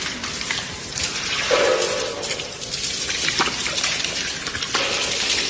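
Water spraying from a garden hose and splattering on a baby elephant's head and into its mouth as it drinks, a steady crackling spatter.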